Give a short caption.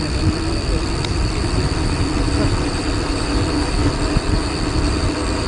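Wind rumble and tyre noise from a mountain bike ride on a paved path, with road traffic alongside.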